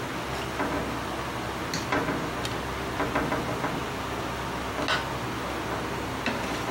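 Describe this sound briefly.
Metal fork and spoon clinking and scraping against a plate while noodles are served: a scatter of light clicks.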